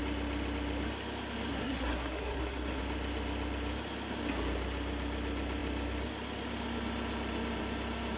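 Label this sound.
excavator engine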